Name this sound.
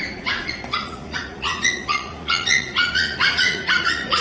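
puppy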